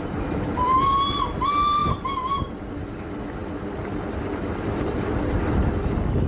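Steam traction engine's whistle blown in two longer blasts and then two quick toots, over the engine's steady running and the rumble of the road. Near the end this gives way to wind buffeting the microphone.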